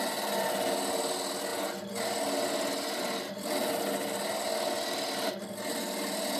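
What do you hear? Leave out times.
Wood lathe running while a hand tool scrapes and rubs against a spinning workpiece made from pencils.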